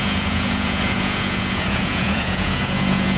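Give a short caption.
Corded hammer drill in hammer mode boring a 6 mm masonry bit into a concrete block.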